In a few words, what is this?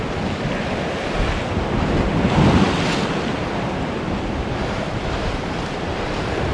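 ocean waves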